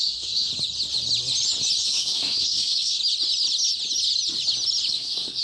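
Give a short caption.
A dense, continuous chorus of newly hatched local chicken chicks, a large crowd of them peeping at once with many overlapping high-pitched cheeps.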